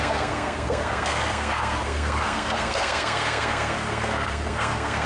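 Rumbling, churning sea water with scattered short splashes, over a steady low drone.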